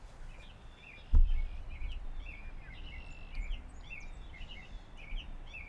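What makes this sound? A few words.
turkey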